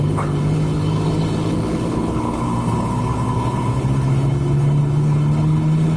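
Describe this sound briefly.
Heavy diesel cargo truck engines labouring up a steep hairpin climb.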